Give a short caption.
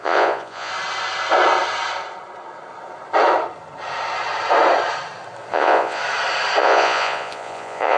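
Sound unit of an LGB G-scale Sumpter Valley 2-6-6-2 steam locomotive model giving a short whistle.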